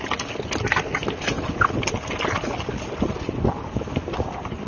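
Mountain bike riding fast down a dirt singletrack: tyre noise over dirt and rock, with the bike rattling in quick, irregular clicks and knocks.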